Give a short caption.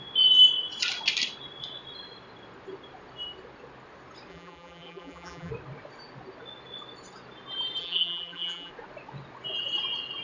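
Small birds chirping in short bursts of high-pitched calls.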